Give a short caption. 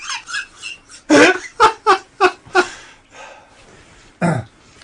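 Men laughing in two bouts.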